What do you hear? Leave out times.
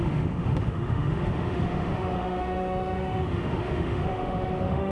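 Inline-four sport bike engine pulling hard, its pitch climbing through the revs, dropping at shifts and easing off.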